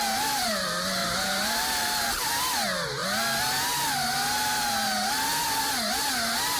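FPV quadcopter's motors and propellers buzzing, their pitch swinging up and down with the throttle. There is a deep dip in pitch about three seconds in and quick ups and downs near the end.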